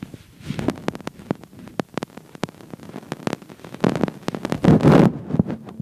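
Handling noise from a handheld phone: rustling and small knocks against the microphone, with a louder rustle a little after four and a half seconds in.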